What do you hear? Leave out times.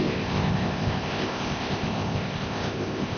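Diesel engine of a supersport pulling truck running loud over a broad rushing noise.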